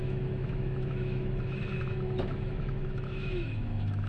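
John Deere 6115R tractor engine running steadily under load while pulling a seed drill, heard inside the cab. A steady whine rides over the engine hum and drops in pitch near the end. There is a single click partway through.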